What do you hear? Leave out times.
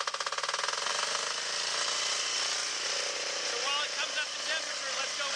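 Aurora AGI6500DE portable diesel generator just started after glow-plug preheating.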